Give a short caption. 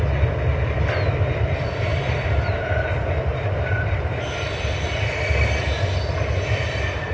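Fuel train of tank wagons behind a Class 66 diesel-electric locomotive rolling away, its low rumble fading steadily as it recedes.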